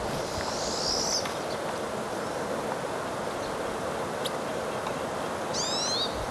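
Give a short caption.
Red crossbills calling.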